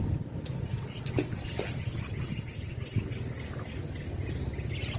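Outdoor field ambience: a steady high insect drone over a constant low rumble, with a few faint clicks.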